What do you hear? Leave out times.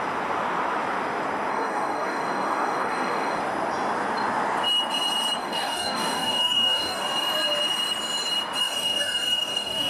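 Toronto Flexity Outlook streetcar rolling on its track with a steady rumble.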